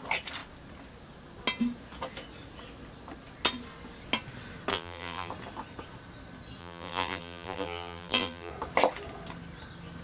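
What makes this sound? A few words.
spoon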